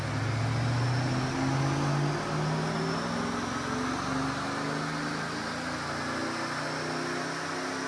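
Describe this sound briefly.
Rover 3.5-litre V8 of a 1975 Land Rover 101 Forward Control running under load on a rolling-road dyno, with a faint high whine rising in pitch as the engine pulls.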